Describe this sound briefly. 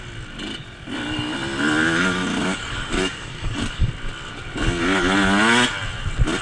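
Yamaha YZ125 two-stroke single-cylinder engine revving up and falling back over and over as the rider accelerates, shifts and brakes, with scattered knocks and rattles from the bike over rough ground.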